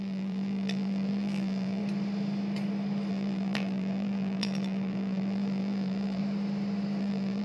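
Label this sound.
ice cream machine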